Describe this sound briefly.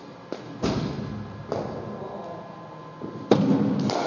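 Cricket ball knocks in an indoor net: about five hard knocks of ball on bat and on the hall's surfaces.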